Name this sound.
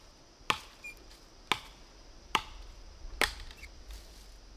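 wood knock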